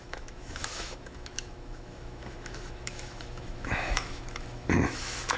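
Light clicks and rustling of hands handling the laptop's internals and a flat ribbon cable, over a steady low hum. A short breathy exhale comes about a second before the end.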